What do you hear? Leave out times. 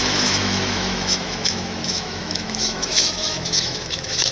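Origami paper crinkling and rustling as hands fold and pinch it, with scattered sharp crackles, over a low steady hum.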